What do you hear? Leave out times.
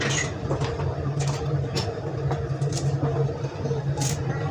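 Kitchen knife cutting and tapping on a wooden chopping board as yardlong beans are chopped and handled: scattered small clicks and knocks.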